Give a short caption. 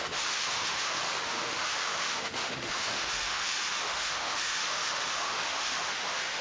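Steady wind rush on the microphone of a camera riding on a moving vehicle at road speed, covering most other sound.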